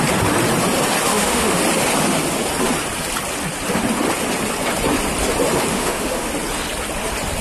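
Steady wash of sea water against the shore with wind buffeting the microphone.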